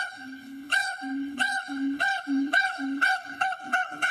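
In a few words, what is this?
monkey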